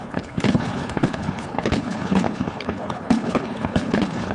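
Aerial fireworks bursting: an irregular run of about a dozen sharp bangs in under five seconds, some coming in quick pairs.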